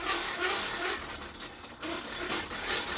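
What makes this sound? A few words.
buffing wheel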